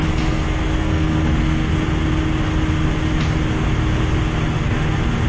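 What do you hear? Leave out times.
Helicopter cabin noise in flight: the engine and rotor drone steadily, with a low hum running under it.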